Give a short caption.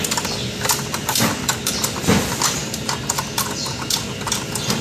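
Irregular light clicks and taps of a screwdriver and hands working on the metal casing of a forklift controller circuit board, with three duller knocks spread through them.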